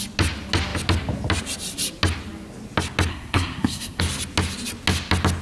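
Chalk writing on a blackboard: a quick string of short taps and scrapes, about three a second, as lines are drawn.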